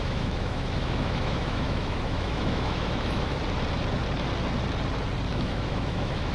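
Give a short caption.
Car driving in heavy rain: a steady hiss of rain and tyres on the wet road over a constant low hum of the engine and road.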